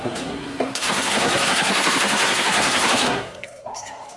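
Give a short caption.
Automatic machine-gun fire.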